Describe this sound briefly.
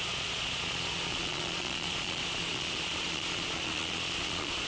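Suzuki SV650's 645 cc V-twin engine running under way, its pitch shifting up and down several times with throttle and gear changes, under a loud, steady rush of wind and road noise.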